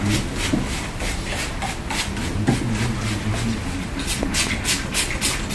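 Hand trigger spray bottle spritzing in short hisses, a few scattered ones and then a quicker run of about four a second near the end.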